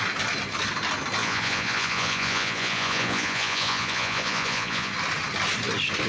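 Shopping trolley rattling steadily as it is pushed along a tiled floor, with faint voices in the background.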